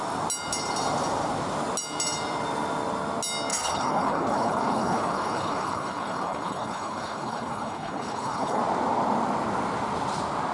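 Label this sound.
crossing bell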